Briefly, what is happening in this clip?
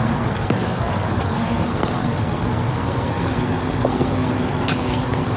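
Crickets trilling in one continuous, evenly pulsed high trill.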